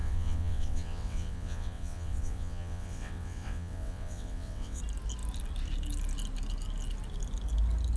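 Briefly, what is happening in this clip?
Old engine oil from a Honda PCX160 scooter running out of the drain hole in a thin stream, trickling and dripping into a plastic bucket. This is the last of the used oil still draining out.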